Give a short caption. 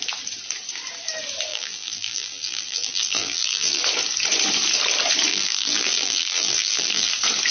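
Garlic cloves with mustard and cumin seeds frying in hot oil as a tempering.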